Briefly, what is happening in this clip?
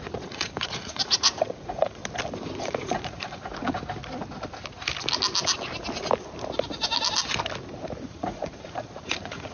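Hand-held hoof shears snipping through a goat's overgrown hoof wall.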